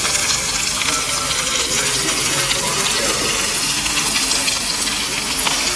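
Restaurant ambience: a steady rushing hiss with faint, indistinct background voices and a few light clicks.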